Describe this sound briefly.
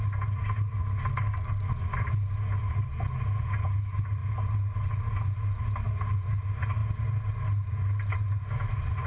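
1994 Ford Bronco driving slowly off-road over dirt, heard from under the chassis beside the front wheel: a steady, loud low rumble of engine, drivetrain and tyres.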